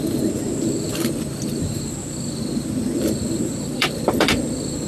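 A few sharp small clicks of tackle and tools being handled on the table: one about a second in and a quick cluster of three near the end, over steady cricket chirring.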